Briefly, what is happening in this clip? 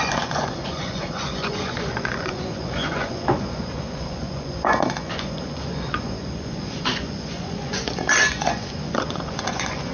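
Wooden pestle pounding fried green plantain in a wooden mortar (pilón).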